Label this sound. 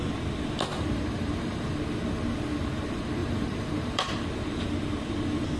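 torch flame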